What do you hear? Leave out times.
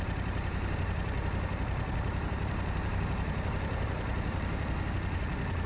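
Yamaha Ténéré 700's parallel-twin engine idling steadily while the bike stands stopped.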